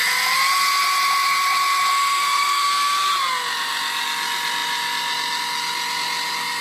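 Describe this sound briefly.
Quadcopter drone's propellers whining at a steady high pitch.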